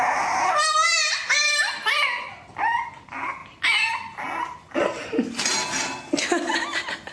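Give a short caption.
French bulldog puppy whining and yapping in a string of high calls that bend up and down in pitch, some of them wavering.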